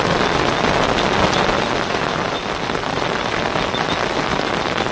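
Heavy rain falling steadily, an even hiss with scattered individual drops ticking close by.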